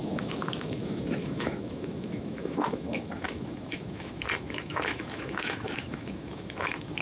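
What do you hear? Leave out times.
Close-miked eating sounds: chewing mouthfuls of chocolate cake, with many sharp, wet mouth clicks and smacks.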